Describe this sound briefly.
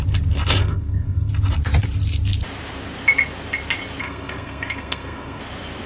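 Metal watch bracelet links clinking as the bracelet is handled, with a couple of sharper metal clicks.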